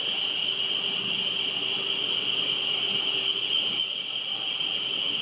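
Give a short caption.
630 mm double-twist copper wire bunching machine running at speed.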